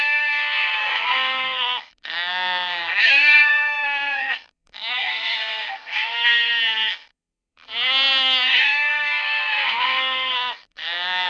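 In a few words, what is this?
sheep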